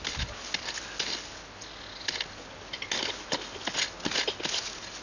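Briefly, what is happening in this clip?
A short-handled hand hoe chopping and scraping into a heap of loose soil while potatoes are dug out, in irregular strokes with small sharp clicks of clods and stones.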